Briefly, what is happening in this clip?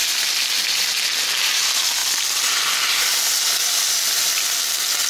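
Flour-coated chicken breasts frying in hot olive oil and butter in a frying pan: a steady, loud sizzle as the seared pieces are lifted out with tongs.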